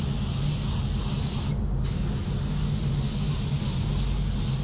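Spot-repair spray gun hissing as it sprays waterborne base coat over stone chips. The trigger is released for a moment about one and a half seconds in, then the spray starts again. A steady low hum of the paint booth's fans runs underneath.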